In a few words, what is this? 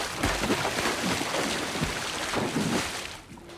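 water splashing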